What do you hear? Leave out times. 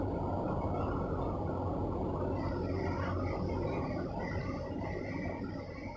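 A steady low mechanical rumble with a hum, like a running motor or machine.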